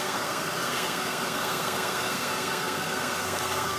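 Craft heat tool blowing hot air steadily over an ink-sprayed paper tag, heat-setting the ink.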